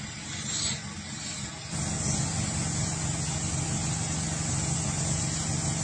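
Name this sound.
car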